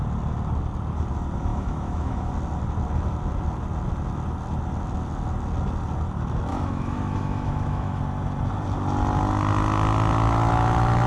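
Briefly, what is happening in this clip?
Honda Monkey 125's single-cylinder engine running as the bike is ridden, with wind noise on the microphone.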